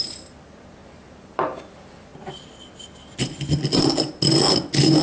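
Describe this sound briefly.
Dry tea leaves being ground in a ceramic suribachi mortar with a wooden pestle: a few separate strokes.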